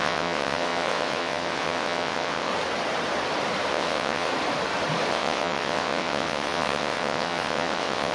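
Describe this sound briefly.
Shallow, fast river rushing over rocks: a steady rush of water.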